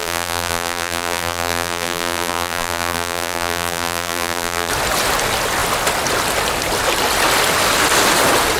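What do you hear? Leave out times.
Steady rushing noise of flowing water, like a stream, running evenly with small ripples in level.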